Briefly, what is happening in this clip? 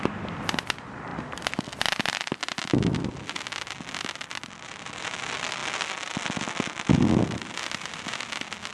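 Dominator Mega Mini 1.4G consumer fireworks cake firing: a rapid string of shots with a dense crackle of many small pops throughout.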